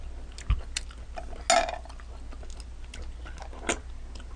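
Eating green mussels by hand: soft chewing and sucking at the shell, with scattered small clicks of shell. There is a low bump just under a second in and a louder click or smack about two seconds in.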